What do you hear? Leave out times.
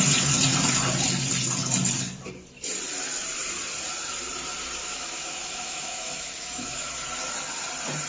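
Tap water running into a steel bowl as rice is rinsed, the milky rinse water splashing in the bowl.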